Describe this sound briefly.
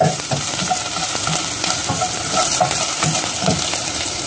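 Sliced garlic sizzling in hot cooking oil in a nonstick pot.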